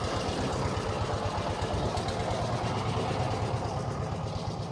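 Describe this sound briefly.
A boat's engine running steadily, an even low hum with a few higher tones held through.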